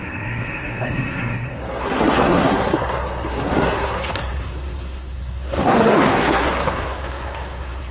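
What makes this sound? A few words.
ocean waves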